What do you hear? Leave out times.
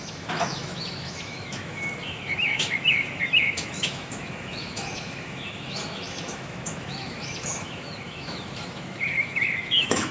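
A steel spoon stirring vegetables in an aluminium pot.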